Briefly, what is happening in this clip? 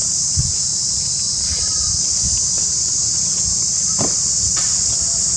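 Steady high-pitched drone of an insect chorus, with a low rumble underneath and a few faint short chirps.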